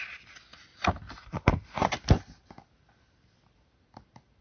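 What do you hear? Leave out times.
Pages of a hardcover picture book being turned by hand.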